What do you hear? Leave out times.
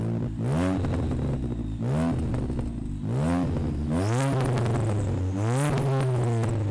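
Ford Fiesta ST Mk7's turbocharged 1.6 EcoBoost four-cylinder revved again and again through its side-exit exhaust, with sharp pops and crackles on each lift-off. Later the engine note sweeps up and down as the car drives past.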